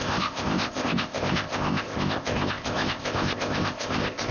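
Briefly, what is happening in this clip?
Giant 20,175 cubic inch single-cylinder four-stroke oil engine running steadily at about 160 RPM.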